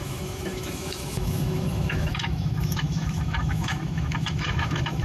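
A ratchet wrench clicking in quick runs, several clicks a second, starting about two seconds in, as an engine mount bolt is worked loose. A low steady hum runs underneath.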